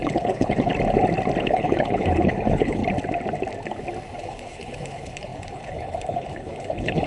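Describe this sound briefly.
Scuba diver breathing through a regulator underwater.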